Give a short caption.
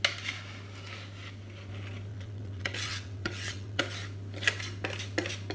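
Cake batter being scraped out of a mixing bowl into cake pans: repeated scrapes, rubs and light knocks of utensil and bowl.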